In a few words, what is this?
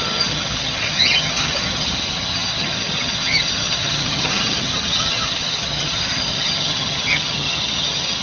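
cockatiel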